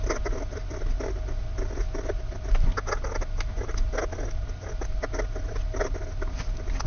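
Sailor 1911 Large fountain pen's 21-karat gold nib writing on paper: a run of light, irregular scratches and ticks as the letters are formed.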